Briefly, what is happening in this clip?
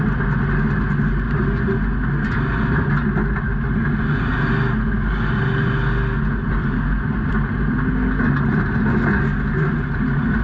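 Off-road race truck engine running hard at speed, revving steadily.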